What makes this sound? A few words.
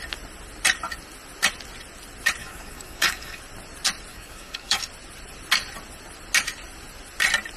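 knocking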